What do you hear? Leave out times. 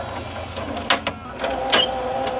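RCA SelectaVision CED videodisc player loading a disc caddy: faint handling clicks.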